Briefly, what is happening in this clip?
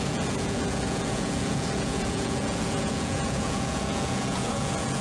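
Steady machinery hum and noise.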